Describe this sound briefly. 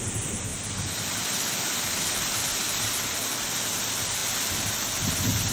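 Small waterfall pouring over a rock ledge onto stones: a steady rush of falling water.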